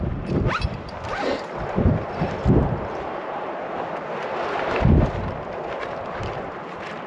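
Sagebrush branches and clothing rustling as they are handled, with a few short low thumps, the loudest about five seconds in.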